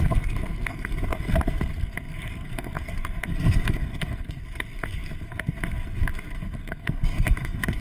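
Mountain bike descending a rough forest trail at speed: tyres running over dirt and gravel with a low rumble, wind on the microphone, and frequent sharp knocks and rattles as the bike hits bumps.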